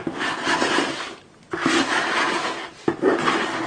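A flat metal dough scraper (rapadura) rasping against the inside of a large kneading bowl in three long strokes, scraping off the leftover bread dough after kneading.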